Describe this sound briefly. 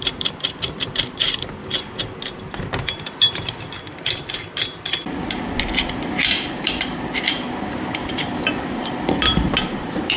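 Socket ratchet clicking in runs as the bolts of a steel transmission mount are turned, with metal clinks of bolts, washers and spacers being handled on a steel workbench.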